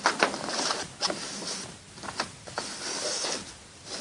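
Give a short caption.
A sheet of paper being folded and creased by hand: irregular rustles, crinkles and sharp little snaps as fingers press and slide along the folds.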